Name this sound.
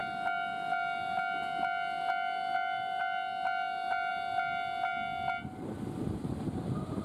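level crossing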